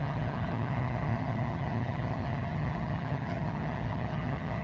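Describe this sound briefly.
Model diesel freight train running along the track: a steady engine hum with the rolling rumble of the cars' wheels on the rails.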